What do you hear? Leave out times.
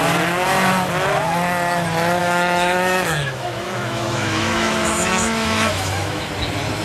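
Several folkrace cars racing on a gravel track. Their engines rev up and down, the pitch rising and falling as they accelerate and shift gears.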